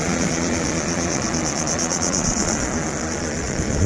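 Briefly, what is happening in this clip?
Surf breaking and washing on a sandy beach, a steady rushing noise.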